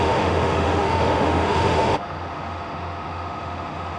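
John Deere 6920S tractor's engine running steadily as it drives a slurry stirrer. About two seconds in the sound drops abruptly to the quieter, steady drone of the 170-horsepower engine on the slurry pump unit.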